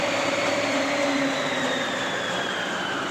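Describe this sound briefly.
Home treadmill running: a steady motor-and-belt hum with a faint whine that slowly falls in pitch.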